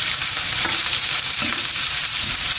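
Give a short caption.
Anchovies, left over from making broth, sizzling in oil in a nonstick frying pan over medium heat. A wooden spoon stirs them, with a few sharp knocks and scrapes against the pan.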